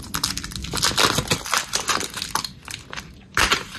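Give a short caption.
Foil wrappers of Kinder Surprise chocolate eggs being torn open and crinkled, in about six separate bouts of rustling with short pauses between.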